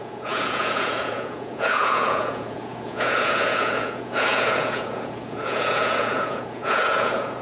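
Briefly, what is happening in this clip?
A person breathing audibly close to the microphone.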